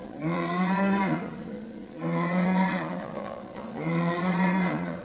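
Mooing: three long, low, cow-like calls of about a second each, spaced under two seconds apart.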